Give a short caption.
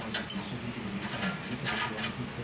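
Light metallic clinks and rattles as a socket and long extension are handled and worked off an oxygen sensor that has just been broken loose on the exhaust pipe, with a steady low hum in the background.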